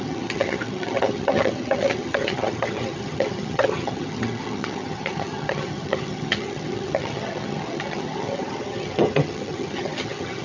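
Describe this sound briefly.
Spatula scraping and tapping against the rim of a plastic mixing bowl while meringue is scraped out: scattered light clicks.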